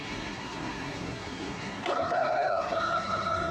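A rooster crows once, a drawn-out call of about two seconds starting about two seconds in, over a steady rushing background noise.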